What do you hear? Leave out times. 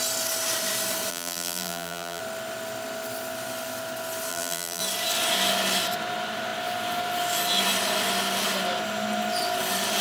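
Jet bandsaw running with a steady whine and cutting through a monkey puzzle log, louder and noisier while the blade is in the wood.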